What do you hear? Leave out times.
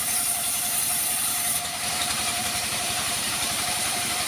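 Vertical bandsaw mill running, its band blade sawing through a log as it is fed through to cut planks, with a steady whine throughout.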